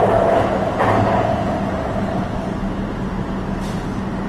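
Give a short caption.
Running sound of a JR West 321 series electric train with Toshiba IGBT traction equipment, heard from inside the car while travelling between stations.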